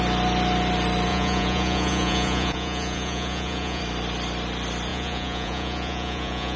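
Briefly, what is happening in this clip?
Air-cooled engine of a portable band sawmill running steadily under a constant hum, with a steady whine over it.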